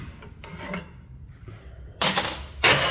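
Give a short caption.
Homemade lever-operated shear cutting 6 mm mild steel round bar.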